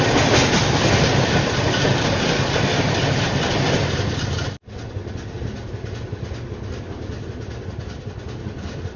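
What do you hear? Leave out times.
Running noise of an Indian Railways express train heard from an open coach door: wheels clacking on the rails with rushing air, loud and steady.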